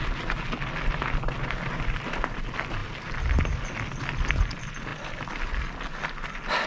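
Mountain bike being ridden over a rough trail: tyres crunching and bike parts rattling in many irregular clicks, with wind buffeting the microphone in an uneven low rumble.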